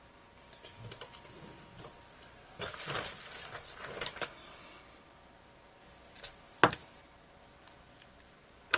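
Light clicks and rattles of small tools being handled on a workbench, busiest about three to four seconds in, with one sharp click about seven seconds in and two more near the end.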